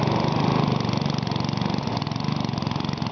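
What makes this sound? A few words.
lawn mower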